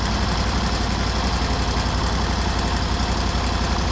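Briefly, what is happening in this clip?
Off-road buggy engine idling steadily.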